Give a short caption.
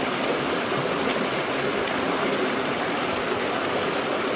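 Shallow stream rushing steadily over rocks.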